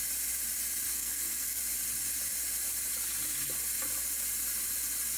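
Water running steadily from a tap into a plastic 2-liter bottle, stopping near the end.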